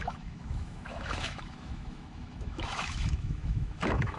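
Shallow seawater splashing in four short bursts about a second apart, over a low steady rumble.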